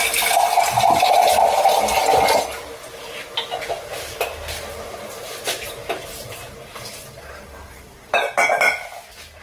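Water poured into a hot wok of cooking Maggi noodles, hissing loudly for about three seconds, then settling to a quieter simmer. A few sharp clinks of a metal utensil against the pan come near the end.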